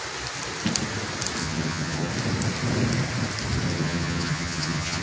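Steady light rain falling, with scattered drop ticks, over a low rumble of thunder that swells through the middle.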